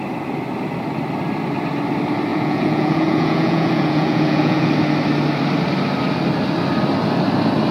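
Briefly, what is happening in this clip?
Scania semi-truck's diesel engine and tyres as it pulls a tank-container trailer past at close range.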